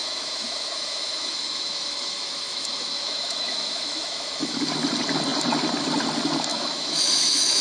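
Scuba diver breathing through a regulator underwater: about halfway in, a rumble of exhaled bubbles lasting about two seconds, then a higher hiss of the next breath drawn through the regulator.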